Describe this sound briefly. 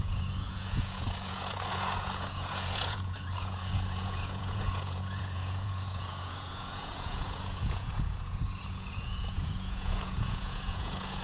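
Brushed-motor 1/16-scale electric RC truck on a 3S LiPo driving on asphalt, its motor and tyres whirring in surges that swell and fade, over a steady low hum.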